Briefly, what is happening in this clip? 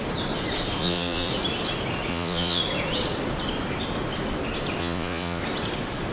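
Several songbirds chirping and singing in quick short calls and trills, over a steady background hiss.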